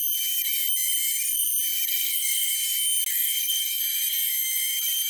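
800-watt CNC spindle of a 3018 Pro router running at speed with a steady high-pitched whine, its 3 mm end mill cutting coaster outlines out of an oak panel.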